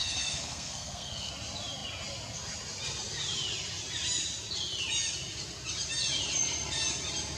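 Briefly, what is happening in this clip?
A bird calling in the canopy.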